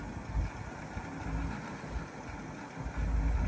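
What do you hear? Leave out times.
Gasoline engine of a 1969 International Loadstar 1600 grain truck running at a steady idle while the dump box is let down.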